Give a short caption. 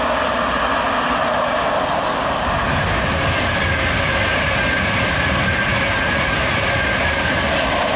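Freight train of car-carrier wagons loaded with cars passing through on the rails: a steady rumble and rattle of wheels and wagons.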